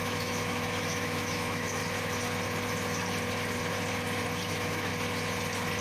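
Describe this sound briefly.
Aquarium pump and aerator humming steadily, with an air stone bubbling and water splashing in the tank as the water is aerated.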